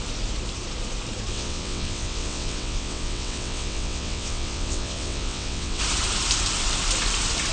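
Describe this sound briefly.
Andean forest ambience.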